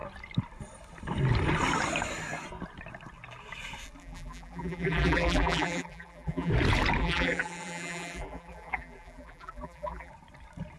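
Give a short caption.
Scuba diver breathing underwater through a regulator.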